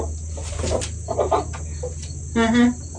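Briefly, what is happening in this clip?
Broody hen making short, low clucks at irregular intervals.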